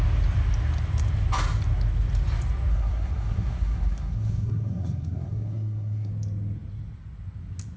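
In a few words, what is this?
clam shells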